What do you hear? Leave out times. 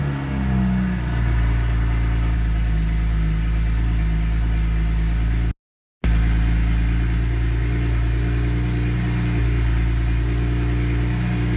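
BMW N54 3.0-litre inline-six, newly converted to a single turbo, starting for the first time.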